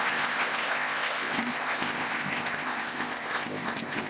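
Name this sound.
audience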